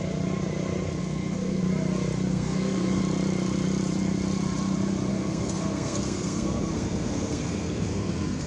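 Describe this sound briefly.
Road traffic.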